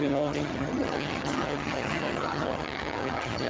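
An indoor football match in a sports hall: the ball knocks off feet and the hard floor a few times, with voices calling over the play.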